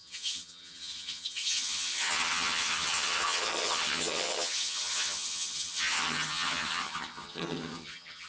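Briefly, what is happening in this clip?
Water from a garden hose spraying and splashing over a king cobra and onto a concrete floor, the flow rising and falling as the hose is moved.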